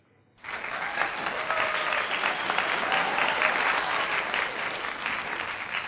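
Crowd applause, starting suddenly about half a second in and fading away near the end.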